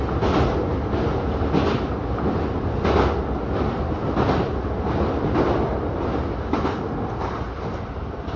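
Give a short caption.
Hankyu electric commuter train running, heard from the cab.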